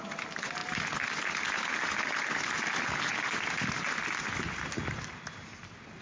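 Large crowd applauding: the clapping builds up within the first second, holds steady, then dies away over the last second or two.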